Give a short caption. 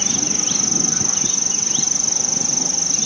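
Crickets trilling steadily in a faint, continuous high-pitched chirring.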